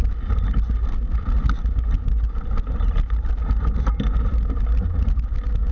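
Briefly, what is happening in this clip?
Mountain bike rolling over a dirt trail, heard from a camera mounted on the bike or rider: a steady heavy rumble with frequent small clicks and rattles from bumps in the trail.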